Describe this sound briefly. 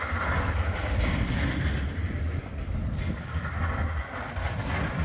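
Bombardier Flexity 2 tram passing close by on street track, with a low rumble of wheels on rail.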